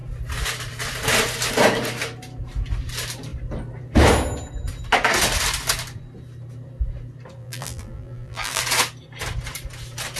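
Kitchen handling sounds as a baking tray of roasted acorn squash halves comes out of the oven onto a cutting board: parchment paper and a cloth towel rustling, one sharp knock about four seconds in, and a few light clicks and taps, over a steady low hum.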